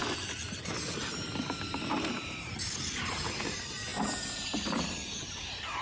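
Dry ice pellets being scooped and spread by gloved hands: a continuous rattling hiss with many small clicks, plastic sheeting crinkling, and thin squealing tones where the dry ice presses against the frozen metal parts.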